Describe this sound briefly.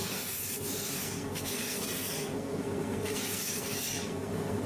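Steam iron pressing a fabric seam.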